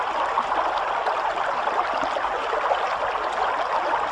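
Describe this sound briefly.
Shallow stream flowing steadily along a stone-lined channel through reeds, an even, unbroken rush of water.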